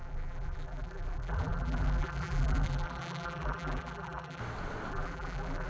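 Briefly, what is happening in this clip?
Road traffic on a multi-lane city street, with a low rumble throughout.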